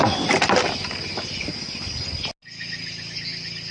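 Steady high-pitched chirring of insects such as crickets or cicadas, with a few sharp knocks in the first second. The sound cuts out for a moment about two and a half seconds in, then the chirring carries on with a faint low hum under it.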